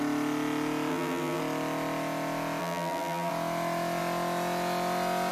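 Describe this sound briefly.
Ford Pinto 2.1-litre four-cylinder race engine on twin Weber carburettors, exhausting through an Ashley three-piece manifold, running at full throttle under dyno load in a power run, its pitch climbing slowly as the revs rise.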